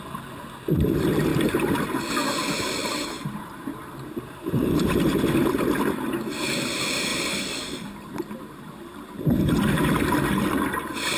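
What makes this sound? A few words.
scuba regulator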